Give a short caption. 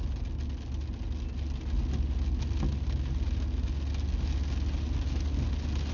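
Rain pattering on a car's roof and windshield, heard from inside the cabin over the steady low rumble of the car and its tyres on the wet road, with scattered louder drops ticking sharply.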